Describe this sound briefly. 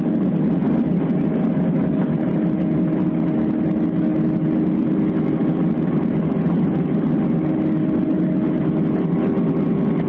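Airliner's engines at takeoff power, heard from inside the cabin: a loud, steady roar through the takeoff roll and climb-out.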